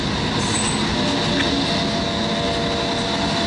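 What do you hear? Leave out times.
Freight train of tank cars rolling by, a steady heavy rumble of wheels on rail.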